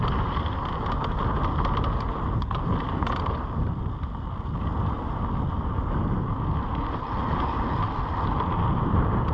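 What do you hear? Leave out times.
Mountain bike descending a dirt flow trail: wind rushing over the camera microphone, with tyre noise on the dirt and a steady drone.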